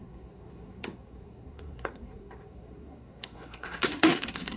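Memory cards being handled: small scattered plastic clicks, with a louder cluster of clicks and rattling about four seconds in.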